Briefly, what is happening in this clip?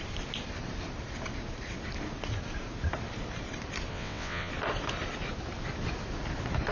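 Irregular rustling, scraping and small clicks of wires and lacing twine being handled while a cable is laced into a bundle, with a few sharper knocks.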